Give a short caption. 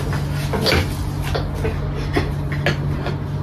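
Scattered light knocks and clicks of household objects being handled.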